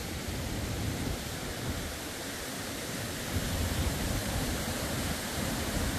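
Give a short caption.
Jaun waterfall running strong: a steady, loud rush of white water.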